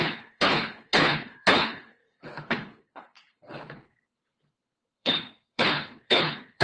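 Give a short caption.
Hammer blows on the steel yoke of a drive shaft's CV joint, each with a metallic ring.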